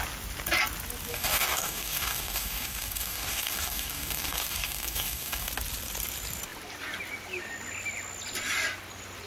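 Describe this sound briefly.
Shredded lamb frying in a large wide black pan, a spatula scraping and turning the meat in repeated strokes over a steady sizzle.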